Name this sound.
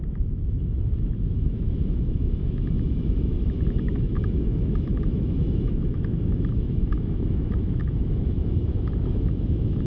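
snow bike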